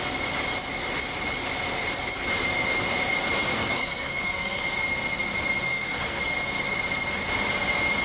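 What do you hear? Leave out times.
Multi-block wire drawing and ribbing machine running: a steady mechanical rush from its drawing capstans, with a thin, high, steady whine over it.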